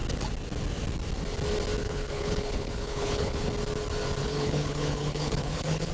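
Supercharged Yamaha YXZ1000R side-by-side's three-cylinder engine running hard under load as the vehicle drives fast over sand, heard from inside the open cab as a loud, steady rumble. Its note shifts a little lower about two-thirds through, then edges up near the end.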